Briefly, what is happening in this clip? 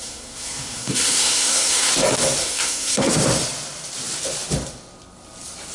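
Steel frame of a Best Choice Products SKY1700 hitch wheelchair carrier being flipped over on cardboard and plastic wrap: rustling and crinkling.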